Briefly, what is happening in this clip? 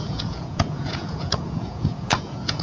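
Football being juggled.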